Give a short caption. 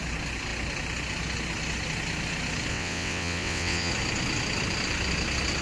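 Sleeper bus engine idling at a roadside stop: a steady low rumble with engine noise throughout.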